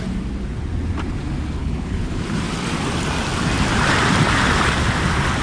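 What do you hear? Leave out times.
River water rushing and splashing along the side of a Ford Ranger pickup wading through a crossing.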